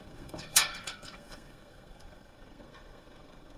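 Quad bike engine idling steadily, with a brief rattling clatter about half a second in.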